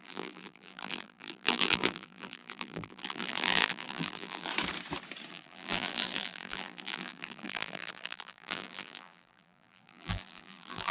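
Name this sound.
plastic bag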